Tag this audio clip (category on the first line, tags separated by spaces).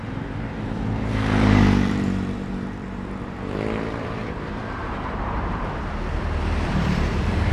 Soundscapes > Urban
ambience atmosphere Balayan birds car cars engine engines field-recording highway honking horn jeepney motorcycle motorcycles people Philippines police-siren road soundscape suburban traffic trucks vehicles voices